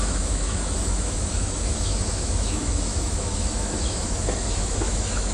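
Outdoor ambience of insects buzzing steadily in a high, continuous drone, over a low rumble, with a few faint ticks.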